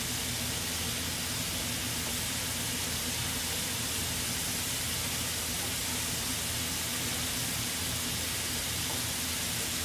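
Potato cubes deep-frying in a wide pan of hot oil: a steady, even hiss of bubbling oil, with a low hum underneath.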